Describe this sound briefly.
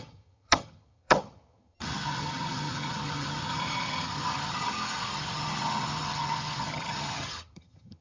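Hammer driving nails into rough-cut wooden barn siding.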